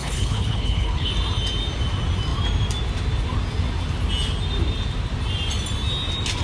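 Steady low rumble of street traffic, with a few short, faint high-pitched squeaks now and then.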